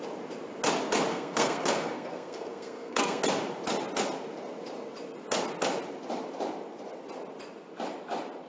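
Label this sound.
train wheels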